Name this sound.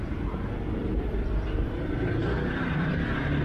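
traffic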